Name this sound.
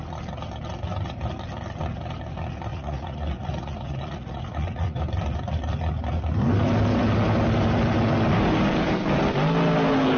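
dragster engine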